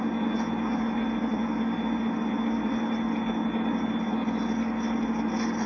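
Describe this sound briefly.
Steady room hum with a hiss over it, even throughout.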